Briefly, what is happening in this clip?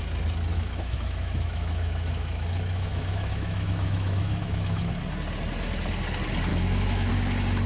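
2018 Mahindra Roxor's 2.5-litre turbodiesel engine running as it pulls through deep sandy ruts.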